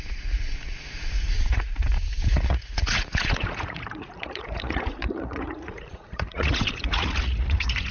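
Water rushing past and wind on a GoPro as a rider is towed behind a boat. About one and a half seconds in, the rider falls: heavy splashing and water crashing over the camera with a few sharp slaps, then churning, bubbling water as the camera goes under.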